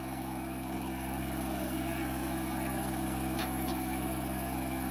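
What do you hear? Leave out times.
John Deere 2305 compact tractor's 24 hp three-cylinder diesel engine running steadily just after starting.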